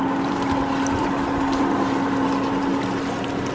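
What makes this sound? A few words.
boat engine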